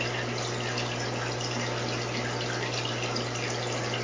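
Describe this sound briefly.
Saltwater aquarium water circulating: a steady, fine trickling and crackling of moving water over a constant low hum from the tank's pump.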